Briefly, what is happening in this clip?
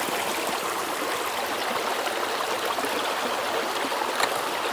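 Small mountain creek running over rocks: a steady rush and babble of water from a little cascade close by.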